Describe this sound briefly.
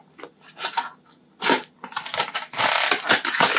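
A smartphone box and its packaging being handled and opened.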